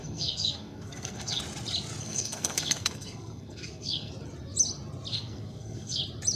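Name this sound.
bird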